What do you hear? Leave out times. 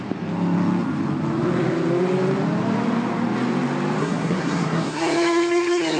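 Several endurance racing cars, LMP2 prototypes and GTE cars, running at full throttle one after another with hard cuts between them. Each engine note climbs through the revs and drops sharply at the gear shifts.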